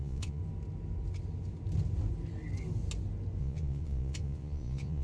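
A car running on the road, heard from inside the cabin: a steady low engine and tyre rumble, with a few light clicks scattered through it.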